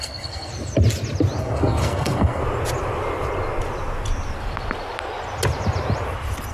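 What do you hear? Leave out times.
Handling sounds of firewood and raw meat.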